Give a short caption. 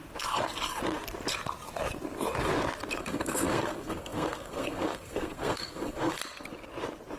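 Close-miked eating sounds: many irregular crunching bites and chewing into a round, translucent treat taken from a spoon.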